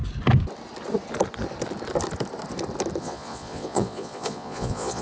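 Plastic wiring connectors being unplugged from a car's power window switch panel: plastic handling rattle with a few sharp clicks, the loudest about three and a half seconds in.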